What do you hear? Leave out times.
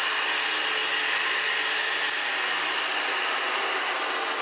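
Vintage Hoover Convertible Model 66 upright vacuum cleaner running steadily, its motor and brush roll giving an even whir with a high whine.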